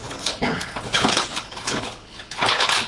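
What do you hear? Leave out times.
Busy, irregular clattering and knocking of metal fittings and cables being worked loose and pulled from a car's bulkhead.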